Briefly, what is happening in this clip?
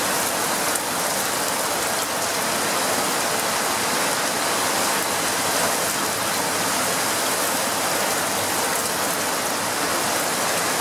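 Heavy rain falling steadily in a thunderstorm: an even, unbroken hiss with no thunderclaps.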